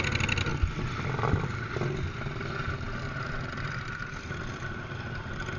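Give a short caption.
An 18 hp Briggs & Stratton Vanguard V-twin engine on a racing lawn tractor, running steadily under load as heard on board.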